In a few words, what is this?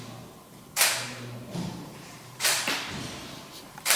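camera shutter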